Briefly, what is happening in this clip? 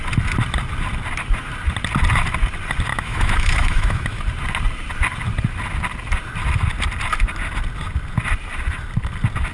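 Mountain bike riding fast over a dirt singletrack: steady tyre noise on the dirt, with the bike rattling and knocking over bumps and roots.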